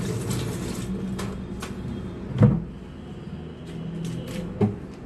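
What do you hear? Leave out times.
Kitchen tap running into a steel bowl as peeled prawns are rinsed and the water poured off.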